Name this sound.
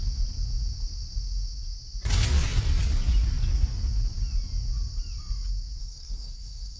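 nature ambience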